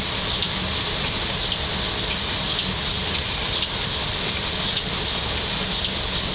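Steady running noise of a train heard from inside its driver's cab: a low rumble with a hiss over it, and rain hitting the windscreen.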